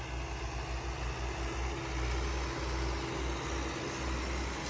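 Diesel tractor engines of a Millat Massey Ferguson 385 and an ATS 290 running loud and steady under load while pulling disc harrows.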